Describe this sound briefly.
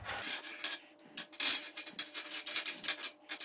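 Loose plastic Rubik's cube edge and corner pieces clicking and clattering against each other and the tabletop as they are pushed and sorted into piles: irregular light clicks with some scraping.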